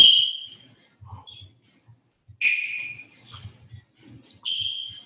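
Sneakers squeaking on a hardwood floor three times, about two seconds apart, as the rear foot pivots on each cross during shadow boxing, with faint footfalls in between.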